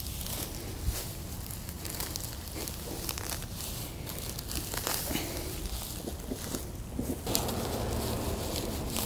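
Gloved hands pulling a shallow-rooted clump of ornamental onion (allium 'Millennium') apart into divisions: faint rustling of the grassy foliage and soft tearing of roots and soil, with scattered small crackles. A low rumble joins in the last couple of seconds.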